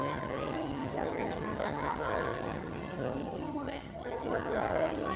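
Many overlapping voices of children and adults talking and calling out at once in a large indoor arena, with a couple of low thumps near the start.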